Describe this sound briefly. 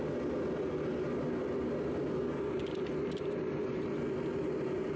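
A forge running at full heat while a steel bar heats in it: a steady, loud rushing noise of the burner and blower with a low hum.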